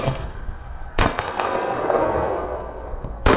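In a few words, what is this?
shotgun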